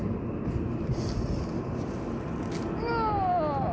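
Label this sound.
child voice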